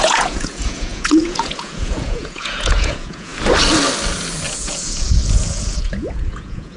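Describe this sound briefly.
Lake water sloshing and dripping at the shore, mixed with scattered small clicks and rustles from a spinning rod and fixed-spool reel being handled, and bursts of low wind rumble on the microphone.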